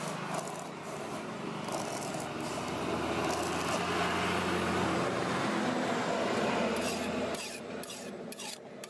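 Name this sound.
hacksaw blade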